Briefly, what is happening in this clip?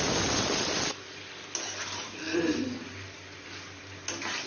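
Mutton and potato curry frying and being stirred with a metal spatula in a non-stick kadai, at the kosha stage where the meat is browned in the spice paste.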